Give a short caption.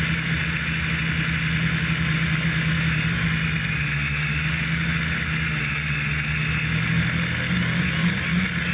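Quadcopter's electric motors and propellers whirring steadily, heard from the camera on the craft.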